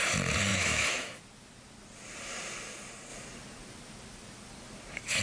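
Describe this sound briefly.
A sleeping person snoring.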